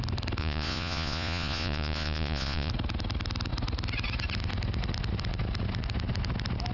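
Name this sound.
quad engine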